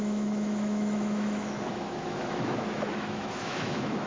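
A steady low hum of boat engines under wind and sea noise.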